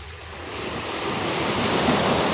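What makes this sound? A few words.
ocean waves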